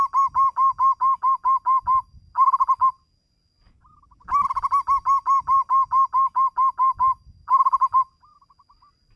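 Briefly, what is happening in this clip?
Zebra dove (perkutut) singing.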